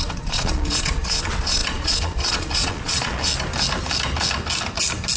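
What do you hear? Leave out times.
Ratchet wrench being worked.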